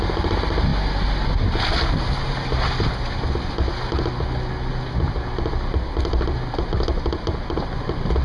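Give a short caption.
Off-road vehicle crawling over a rocky trail: its engine runs low and steady underneath, while irregular cracks, knocks and crunches come from the tyres rolling over rocks and sticks.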